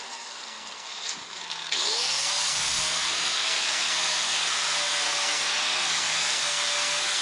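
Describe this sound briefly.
Angle grinder grinding the welded repair on an old steel bicycle frame.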